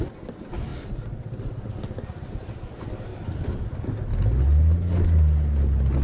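Aprilia SR 150 scooter's single-cylinder engine running on a rough dirt track with knocks and rattles. The engine is quieter at first, then about two-thirds of the way in it opens up to a louder, steady hum.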